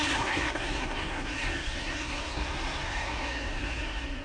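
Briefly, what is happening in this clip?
Pro Boat River Jet 23 RC jet boat's electric motor and water-jet pump running at speed: a steady high whine with a few brief dips in pitch.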